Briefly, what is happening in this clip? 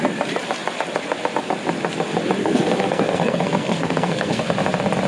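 Classic trials motorcycle engine with the throttle blipped up and down, its pitch rising and falling, while the bike climbs through a rocky stream, over the rush of water.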